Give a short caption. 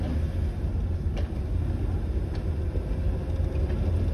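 Vehicle driving along a rough road: a steady heavy low rumble of road and wind noise.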